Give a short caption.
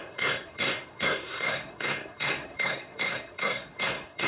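Hand hammer striking a red-hot steel froe blade on an anvil in a steady, rapid rhythm, each blow ringing off the anvil.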